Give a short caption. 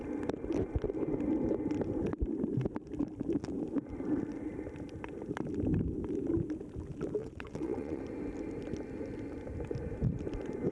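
Muffled underwater noise picked up by a camera held below the surface: a steady low rush of water with many irregular knocks and clicks as the camera moves. A faint higher whine comes and goes several times.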